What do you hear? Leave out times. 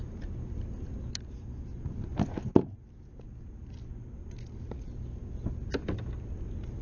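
Scattered clicks and knocks of metal pliers and fishing tackle being handled against a plastic kayak while a small bass is unhooked, over a steady low rumble.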